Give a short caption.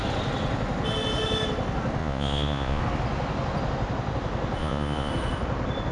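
Road traffic at night.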